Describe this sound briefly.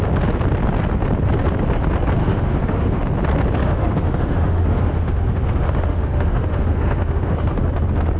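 KTM X-Bow open-cockpit race car at speed, heard from an onboard microphone: heavy wind buffeting on the microphone over engine and road noise, steady and loud.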